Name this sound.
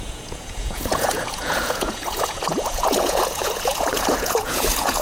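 fish splash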